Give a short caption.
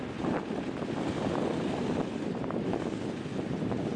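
Dog sled moving fast over packed snow: a steady rushing hiss of the runners on the snow with scattered short scrapes and knocks, mixed with wind buffeting the microphone.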